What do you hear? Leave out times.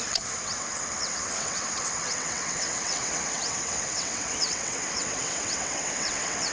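Insects, crickets among them, calling steadily.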